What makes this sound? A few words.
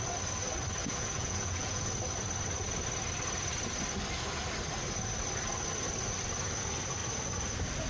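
insect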